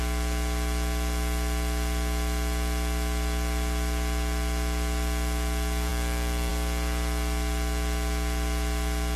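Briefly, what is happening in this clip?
Steady electrical hum and buzz with a hiss of static, a fault on the recording that covers everything else.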